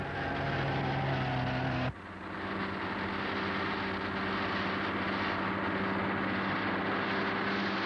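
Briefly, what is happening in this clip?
Motor vehicle engine running.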